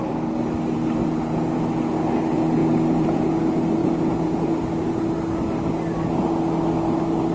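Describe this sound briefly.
A steady engine hum, a few low tones that hold level with slight shifts, over an even hiss.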